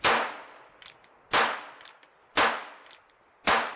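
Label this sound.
revolver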